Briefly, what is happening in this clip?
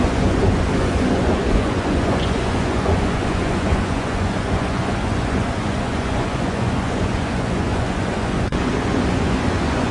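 Steady rushing room noise of a large terminal lobby.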